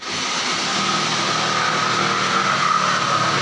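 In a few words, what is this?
power tool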